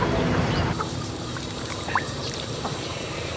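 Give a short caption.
Raw pork skin pieces being handled and dropped into a pot of water, with light splashes and wet sloshing.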